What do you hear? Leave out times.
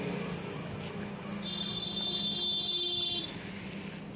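Road traffic with vehicle horns honking.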